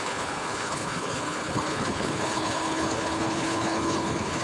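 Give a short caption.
Sur-Ron X electric dirt bike's motor and drivetrain whining as it rides.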